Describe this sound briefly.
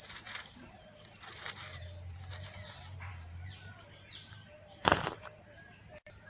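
Steady, high-pitched drone of insects, with a few short rustles and knocks.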